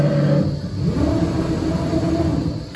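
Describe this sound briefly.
CNC router axis drive motors whining as the gantry and spindle move in three runs with short pauses, the pitch sweeping at each start and stop.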